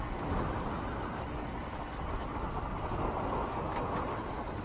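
Honda Fireblade motorcycle riding along a wet lane, its engine running under a steady hiss of wind and road noise.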